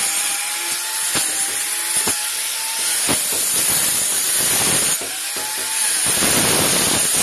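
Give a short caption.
Handheld electric wall cutter grinding a channel into brick masonry. The motor's whine sags and recovers again and again as the disc bites into the brick, over a steady gritty hiss with frequent short scrapes.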